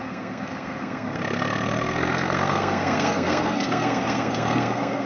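Diesel tractor engine running, then revving up about a second in, its pitch wavering under effort, and easing back near the end.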